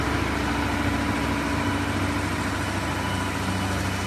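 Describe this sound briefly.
DAVY MF-50 mini CNG compressor running under load with a steady mechanical hum, compressing natural gas to near 200 bar while filling a car's tank.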